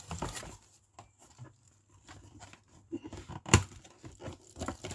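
Plastic wrapping crinkling and cardboard rustling and clicking as a condenser microphone kit is packed back into its box, with one sharp knock a little past the middle.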